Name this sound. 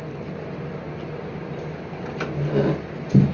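bottle handling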